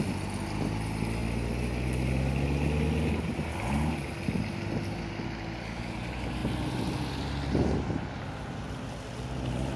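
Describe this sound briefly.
Chevrolet Corvette C7 Z06 V8 engines running at low speed as the cars pull away one after another, a deep steady rumble.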